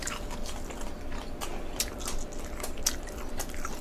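A person chewing a mouthful of rice wrapped in a butterbur leaf: a run of short, irregular mouth clicks.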